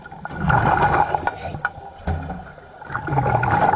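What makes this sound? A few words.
scuba bubbles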